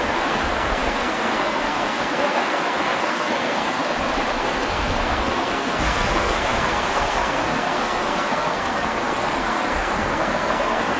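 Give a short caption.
A small river rushing over sandstone in shallow rapids, a steady unbroken splashing, with low buffeting now and then.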